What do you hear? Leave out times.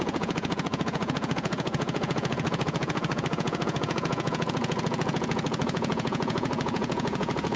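Landini single-cylinder hot-bulb (testa calda) tractor engine working under load while plowing. Its exhaust is a rapid, steady beat of pops.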